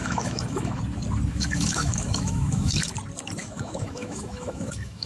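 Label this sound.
water splashing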